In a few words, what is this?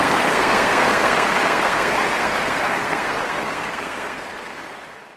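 applause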